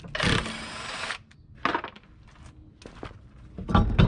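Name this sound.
impact wrench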